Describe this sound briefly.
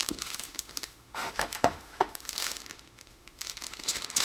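Clear cellophane bag around a plastic model kit's sprue crinkling and crackling as it is cut and pulled open with scissors.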